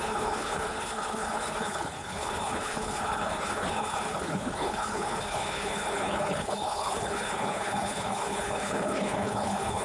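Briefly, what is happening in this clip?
Hand-held immersion blender running in a pot of soup, puréeing chunks of cooked butternut squash.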